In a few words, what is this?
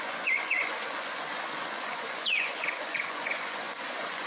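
nightingale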